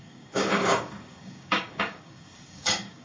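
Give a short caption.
Small glass bowls being handled and set down on a gas stovetop.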